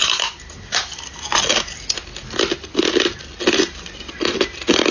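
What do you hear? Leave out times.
Hard clear ice being bitten and chewed.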